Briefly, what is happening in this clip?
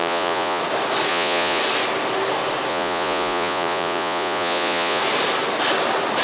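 Car body-shop assembly noise.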